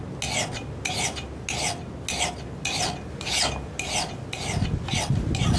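Flat hand file rasping across the steel cheek of a Council Tool 24-inch boys axe held in a vise, in steady strokes, a little under two a second, about eleven in all. The file is thinning the cheek behind the edge to take off a hump, feathering out from the center and staying off the bit, as a first step in reworking the factory grind.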